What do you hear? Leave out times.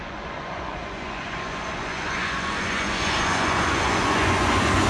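Airbus A330 jet airliner passing on its landing approach.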